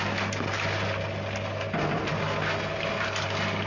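Mechanical abon-frying machine running with a steady hum, its motor-driven stirrer paddles turning through shredded meat floss in a steel pan. Short scrapes and knocks come now and then, the loudest about one and a half seconds in.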